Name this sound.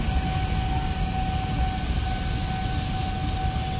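train horn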